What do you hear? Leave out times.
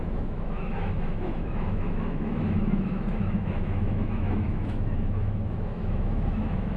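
City bus engine running with a steady low drone, with light rattles of the bus body, heard from inside the driver's cab while the bus drives.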